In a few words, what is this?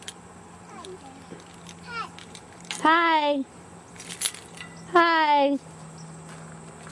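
child voice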